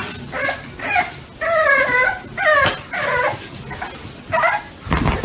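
Puppy whining and yipping in play: a string of short high calls about two a second, with one longer wavering whine about one and a half seconds in.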